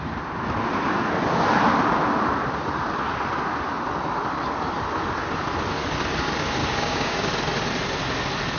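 Road traffic: a car passes on the road alongside, its tyre and engine noise swelling and fading about one and a half seconds in, followed by a steady traffic hiss with another, gentler pass later on.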